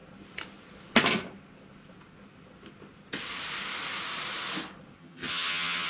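A steam-generator iron (Lelit PS 21) pressing fabric, giving two bursts of steam hiss of about a second and a half each, the second louder. A sharp clack comes first, about a second in.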